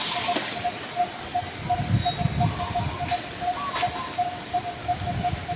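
Outdoor background sounds: a bird repeats a short note about three times a second over a steady high insect-like drone. There is a brief rustle near the start and some soft low thumps around the middle.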